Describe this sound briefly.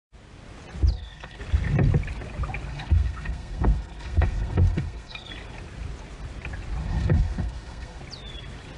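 Kayak paddling picked up by a camera on the kayak's bow.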